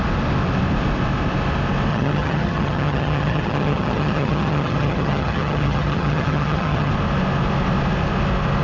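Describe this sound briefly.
Ducati Streetfighter V2's V-twin engine running steadily under way, heard from the bike with dense wind and road noise.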